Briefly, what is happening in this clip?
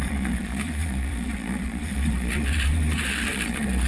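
Catamaran boat under way: a steady low drone from its motor and wind on the microphone.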